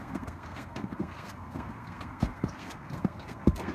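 Footsteps on a snowy, gravel-covered flat roof: an uneven run of crunches and knocks, with two louder thuds after the middle.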